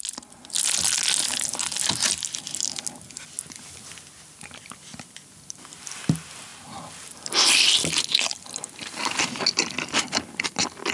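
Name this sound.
eating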